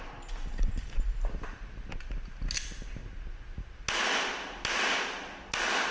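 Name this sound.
pistol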